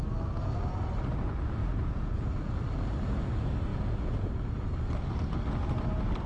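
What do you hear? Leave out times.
Wind buffeting the microphone on a moving high-power electric bike, with the electric motor's faint whine gliding up and down in pitch a few times as the speed changes.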